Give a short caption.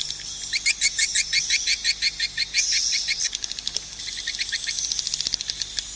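Swiftlets calling: rapid trains of high, clicking chirps, repeating with short gaps throughout.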